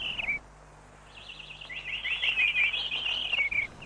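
Small birds chirping: a short run of quick twittering chirps, a pause of about a second, then a longer, denser run of chirps.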